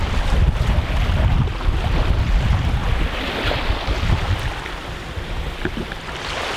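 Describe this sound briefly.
Wind buffeting the microphone over small waves washing onto the shore.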